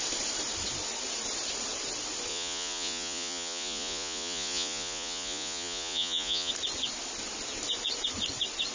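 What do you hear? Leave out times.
Steady high-pitched outdoor hiss.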